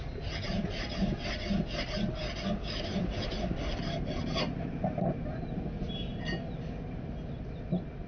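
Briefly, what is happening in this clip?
Hand file rasping over the steel blade of a large forged meat cleaver, shaping its edge.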